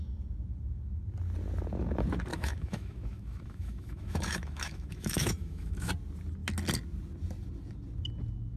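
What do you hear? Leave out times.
Keys jangling and rattling as they are handled, over a steady low rumble.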